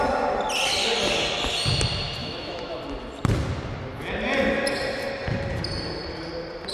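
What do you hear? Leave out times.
Indoor futsal game in a reverberant sports hall: players calling out to each other, with sharp thuds of the ball being kicked and bouncing on the hall floor several times.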